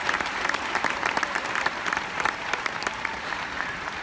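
Arena crowd applauding, many hands clapping, thinning and fading away toward the end.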